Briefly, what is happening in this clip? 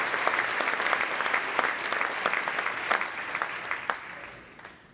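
Audience applauding.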